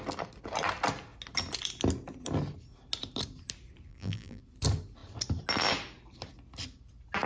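Small metal tool parts clicking and clinking as a flat spanner works a die grinder's collet loose and a mandrel is handled. A louder rasp lasting about half a second comes just before five and a half seconds in.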